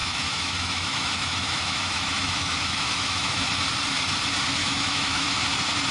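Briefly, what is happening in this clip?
AgustaWestland HH-101 Caesar helicopter starting up on the ground, its turbine engines and rotors spooling up. The sound grows steadily louder as the rotors gather speed.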